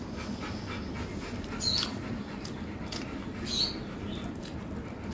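Labrador retriever whining and panting softly: a few short, high whines about two seconds apart over quiet panting.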